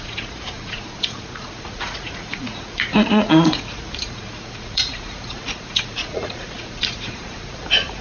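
Close-up chewing and mouth sounds: scattered soft wet clicks and smacks, with a short voiced hum about three seconds in.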